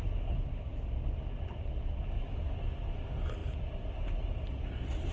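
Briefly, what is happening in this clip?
Steady low rumble of a moving passenger train, heard from inside the carriage as it runs along the track.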